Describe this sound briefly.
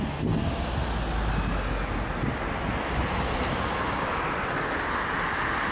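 A trolleybus passing on the street.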